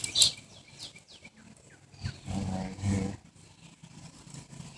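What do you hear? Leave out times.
Loose chainsaw chain clinking as its links are handled and fed around the bar.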